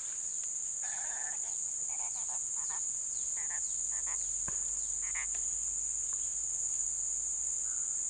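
Steady, high-pitched drone of an insect chorus, with short scattered calls sounding over it now and then.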